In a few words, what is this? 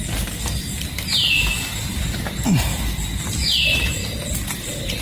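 bird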